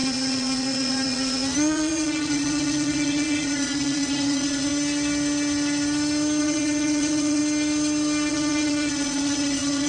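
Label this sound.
electric motor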